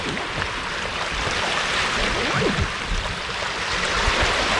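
Steady outdoor noise of wind and small waves lapping on a pebble lakeshore, with an uneven low rumble of wind on the microphone.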